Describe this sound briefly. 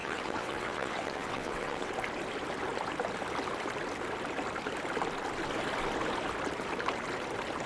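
River water flowing, a steady, even rushing of the current.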